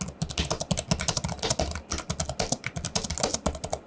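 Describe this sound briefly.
Typing on a Microsoft Designer Bluetooth Desktop keyboard's low-profile chiclet-style keys: a quick, uneven stream of soft key clicks.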